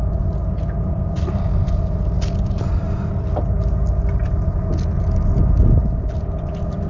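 Steady low rumble with a faint steady hum, and scattered small clicks from hands baiting a fishing hook with a worm.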